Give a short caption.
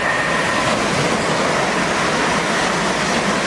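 Class 377 Electrostar electric multiple unit, two units coupled, running through the station at speed without stopping.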